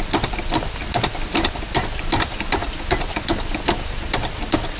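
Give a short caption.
Accelerator pedal pumped repeatedly to prime the RV's engine for a cold start.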